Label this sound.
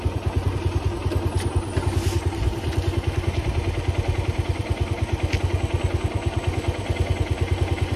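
engine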